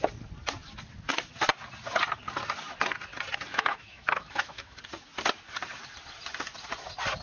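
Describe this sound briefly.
Bamboo poles being worked by hand.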